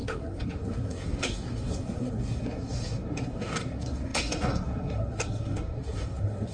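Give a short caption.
Dishes and utensils being handled: scattered light clinks and knocks.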